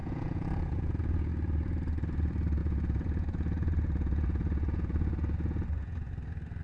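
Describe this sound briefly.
ATV engine running close to the mic as the quad rides along a rough snowy track, its drone rising and falling with the throttle.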